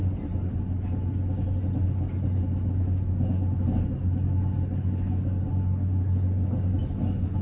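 Gornergrat cogwheel train running with a steady low rumble.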